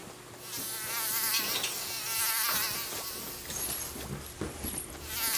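A housefly buzzing close by, its wavering whine swelling and fading as it passes near three times.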